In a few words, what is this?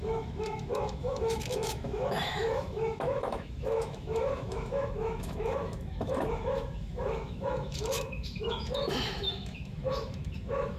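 dog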